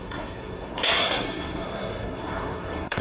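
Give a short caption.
Two sharp impacts in softball batting practice.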